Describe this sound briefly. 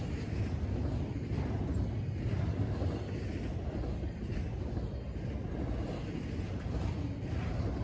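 Steady rumble of a double-stack intermodal train's well cars rolling past close by, steel wheels on rail, with repeated clacks as the wheel trucks pass over the rail joints.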